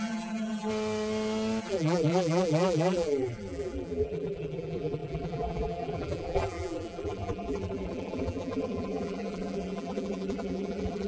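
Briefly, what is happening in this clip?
Gas chainsaw bucking a log: the engine revs up to full speed and sags in pitch as the chain bites into the wood, over several cuts in a row.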